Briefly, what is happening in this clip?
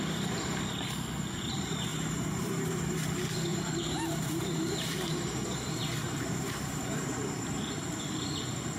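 Outdoor ambience: a low steady rumble under runs of short high chirps and a thin, steady high whine, with a few faint clicks.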